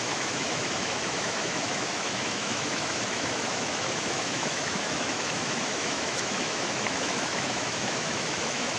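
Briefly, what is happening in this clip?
Shallow stream running over rocks: a steady, even rush of flowing water.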